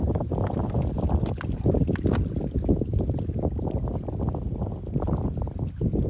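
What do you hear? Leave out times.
Wind buffeting the microphone in a steady low rumble.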